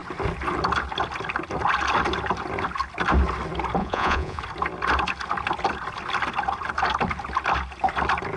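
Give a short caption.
Water splashing and rushing along a sailboat's hull as it moves under sail, in an uneven, continuous wash with frequent small splashes. Gusty low rumble of wind buffets the microphone throughout.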